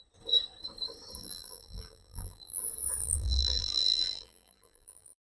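Myford Super 7 lathe running, its boring tool cutting inside the bore of a pulley to machine out an old bush, with a thin, wavering high-pitched squeal that drifts lower. A heavier rumble builds a little after two and a half seconds in, and everything cuts off abruptly near the end.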